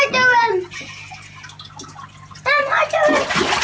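Water splashing and pouring into an aquarium as live bait is tipped in, a dense hiss of splashing in the last second. Before it a high-pitched voice calls out briefly twice, over a steady low hum.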